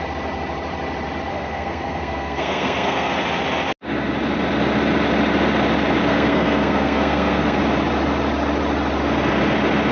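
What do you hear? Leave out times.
Steady industrial machinery drone with a low hum and a hiss over it.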